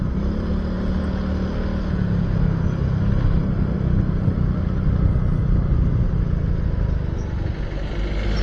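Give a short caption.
Motorcycle engine running on the road, its pitch rising and falling with throttle and gear changes, over a steady low wind rumble.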